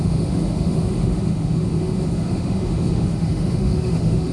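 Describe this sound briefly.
Airbus A320-214's CFM56 turbofan engines at taxi power, heard inside the cabin: a steady low hum with a thin high whine as the jet taxis.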